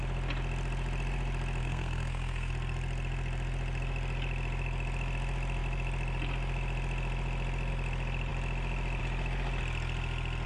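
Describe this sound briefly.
Kubota 25-horsepower compact tractor's diesel engine running steadily.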